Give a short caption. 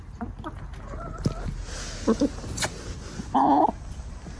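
Backyard hens clucking softly while pecking at food, with sharp taps against a plastic bowl and the ground.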